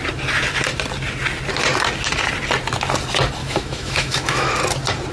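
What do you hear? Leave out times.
Paper sticker sheets and planner pages being handled: crinkling and rustling, with scattered light clicks and taps as a sticker is peeled back up off the page and pressed down again.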